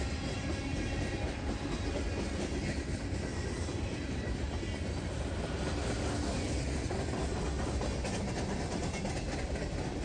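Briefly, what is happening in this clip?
Freight train passing close by as it builds speed.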